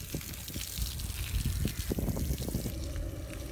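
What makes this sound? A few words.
running water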